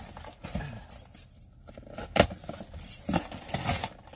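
Keys on a keyring jangling and clinking while a cardboard box is cut open with a key, with irregular scrapes and rips of cardboard as the flaps are pulled apart.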